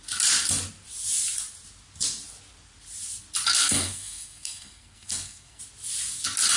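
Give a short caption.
Paper pattern pieces rustling and sliding across a table as hands move and spread them apart, in a string of irregular short rustles.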